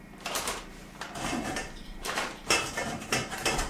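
Thin plastic bag crinkling and rustling in short, irregular bursts as pieces of dried cutlassfish are put into it for coating with starch powder. The bursts come more often in the second half.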